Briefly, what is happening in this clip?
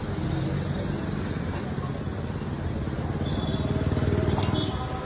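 Busy street traffic: engines running with vehicle horns sounding now and then.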